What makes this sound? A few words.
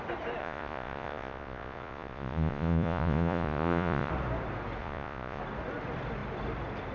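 vehicle engine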